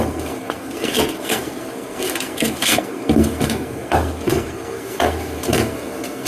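Kitchen knife slicing a baked pizza on a steel plate: a dozen or so sharp clicks and taps at irregular intervals as the blade presses through the crust and knocks on the metal plate beneath.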